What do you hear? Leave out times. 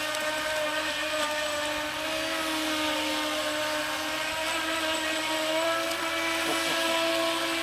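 Rage Black Marlin radio-controlled speedboats, one with a brushed and one with a brushless electric motor, running in tight circles on the water. They make a steady high motor whine whose pitch steps up slightly a couple of times.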